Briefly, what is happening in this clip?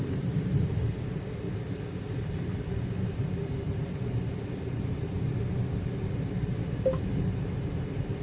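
Steady low rumble of a car's engine and tyres on the road, heard from inside the moving car's cabin.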